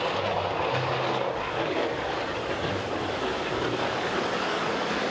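Volvo wheel loader's diesel engine running as its plow blade pushes and scrapes through snow: a steady, dense rushing noise over a low engine drone.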